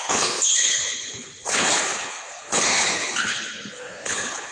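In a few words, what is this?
badminton racket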